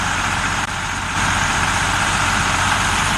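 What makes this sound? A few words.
truck engine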